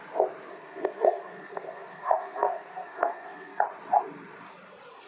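Writing on a board: about eight short, sharp taps at irregular intervals, falling quiet near the end.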